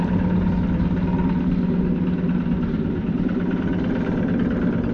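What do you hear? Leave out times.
ER9M electric train's equipment giving off a steady low hum.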